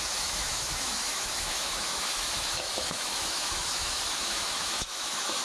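Turkey meat sizzling steadily as it fries in a large metal wok, stirred with a metal slotted ladle that clicks against the pan twice, about two and a half and four and a half seconds in.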